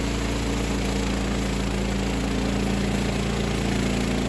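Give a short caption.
Woodland Mills HM126 portable sawmill's gasoline engine running steadily at speed.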